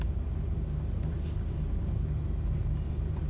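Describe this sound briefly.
Steady low hum of room noise.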